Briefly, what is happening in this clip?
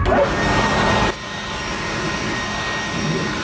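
Ryobi leaf blower blowing sawdust out of a plywood cabinet.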